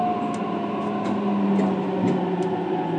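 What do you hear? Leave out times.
Running sound heard aboard the motor car of a JR Kyushu BEC819 series "DENCHA" battery train: the Hitachi IGBT inverter and traction motors whine in slowly sliding tones over the steady rumble of wheels on rail, with a few sharp clicks.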